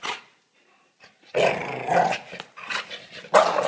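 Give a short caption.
Staffordshire bull terrier growling and barking while tugging at an object in a person's hand, in repeated loud bursts with short silences between.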